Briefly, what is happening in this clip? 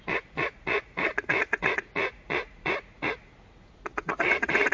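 Mallard-style duck quacking.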